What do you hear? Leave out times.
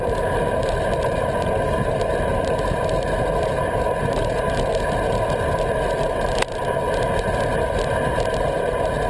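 Steady rush of wind and road noise picked up by a GoPro on a moving road bike, with a constant hum-like ringing from the camera housing.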